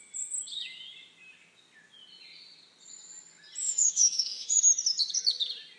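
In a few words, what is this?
horse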